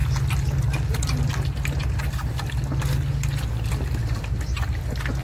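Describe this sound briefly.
Litter of 26-day-old German shepherd–Belgian cross puppies lapping and slurping milky food from a shared bowl: a quick, irregular patter of small wet clicks.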